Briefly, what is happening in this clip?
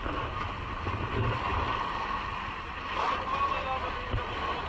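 Steady low rumble aboard a fishing boat at sea, with a few sharp knocks.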